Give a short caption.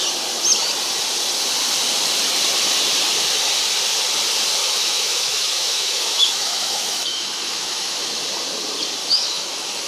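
Wind blowing through tree branches, a steady rushing hiss.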